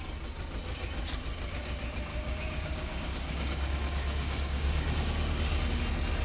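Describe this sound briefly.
Vladimirets T-25 tractor's air-cooled two-cylinder diesel engine running while the tractor drives, heard from the driver's seat with a heavy low clatter.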